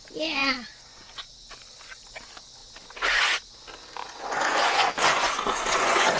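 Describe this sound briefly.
Plastic snow sled scraping across concrete as it is dragged by a rope under a giant watermelon, in two long pulls with a short scrape between them.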